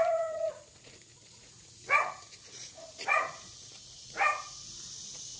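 A dog barking: one longer bark at the start, then three short barks about a second apart.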